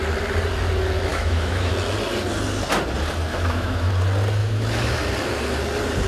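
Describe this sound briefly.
School bus engine revving up and down over and over.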